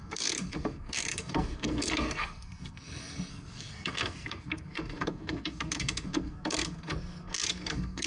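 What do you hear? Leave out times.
Socket ratchet clicking in short strokes as a 13 mm deep socket turns the lower mounting bolt of a front shock absorber from below.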